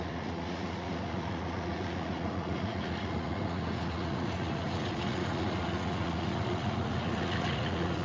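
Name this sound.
freight train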